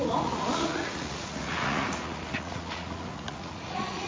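Brief speech in the first second, then a horse moving on soft arena footing: dull hoof sounds with a few light clicks.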